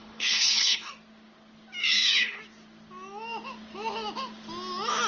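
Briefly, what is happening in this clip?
Infant babbling and squealing.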